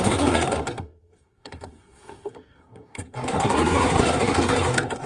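Electric sewing machine running a straight stitch through hook-and-loop tape on fabric. It stops about half a second in, with a few faint clicks during the pause, then starts again and sews for about two seconds before stopping near the end.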